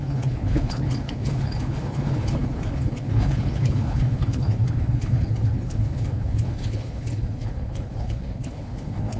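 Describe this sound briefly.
Pickup truck driving, heard from inside the cabin.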